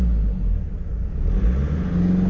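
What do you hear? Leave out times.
Nissan Terrano 4x4 engine running under load while driving, heard from inside the cab. It has a rough, tractor-like sound and its pitch rises and falls as it revs, with a low drone that the driver suspects comes from a worn dual-mass flywheel.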